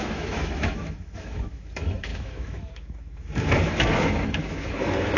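Wooden drawer box being pushed and slid into its cabinet frame: wood scraping on wood, with a few sharp knocks as it bumps into place.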